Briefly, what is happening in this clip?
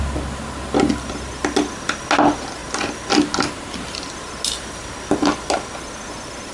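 Light irregular clicks and taps of a small precision Phillips screwdriver backing the housing screws out of a Samsung Galaxy Nexus, with the phone being handled on the mat.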